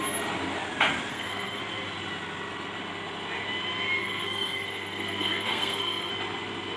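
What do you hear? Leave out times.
Old Hitachi UH07 hydraulic excavator's diesel engine running steadily as the arm works, with a steady high whine over the engine note.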